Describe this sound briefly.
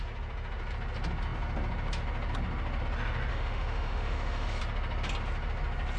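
Semi-truck engine idling steadily, with a handful of sharp metallic clicks as the air-line gladhands and electrical cord are hooked up to the trailer.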